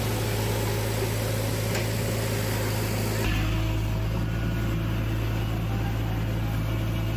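JCB backhoe loader's diesel engine running close by, a steady deep drone; about three seconds in, its low rumble gets heavier.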